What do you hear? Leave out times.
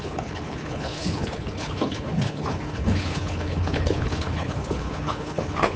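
Mastiffs eating raw chicken: wet chewing, slurping and irregular crunches of raw chicken bone. A steady low hum runs underneath.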